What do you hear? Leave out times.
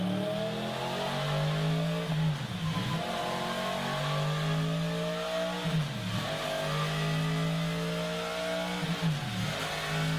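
Yamaha MT-10's crossplane inline-four running on a dyno through a Scorpion RP1-GP slip-on silencer. The exhaust note holds steady.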